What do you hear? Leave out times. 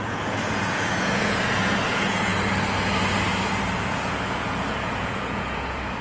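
Street traffic noise: vehicles on the road below and a steady low engine hum.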